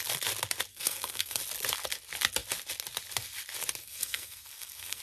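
Bubble wrap and clear plastic film being pulled apart and crinkled by hand, a dense run of crackles that thins out and fades near the end.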